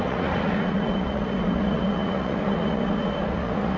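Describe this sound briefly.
Steady mechanical hum of container-port machinery: a constant low drone with a faint high whine over a general rumble.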